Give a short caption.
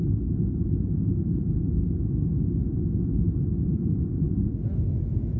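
Boeing 737-800 cabin noise in the climb: the steady low rumble of its CFM56 engines and the airflow, heard from a seat by the wing.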